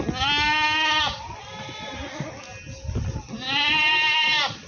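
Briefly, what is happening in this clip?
Goat bleating repeatedly.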